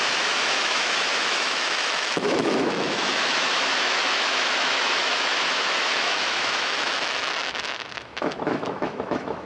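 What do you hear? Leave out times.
Fireworks display.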